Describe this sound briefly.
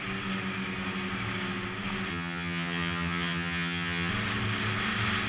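Snowmobile engine running steadily while riding along, its pitch dipping and rising a little several times with the throttle, over a steady hiss.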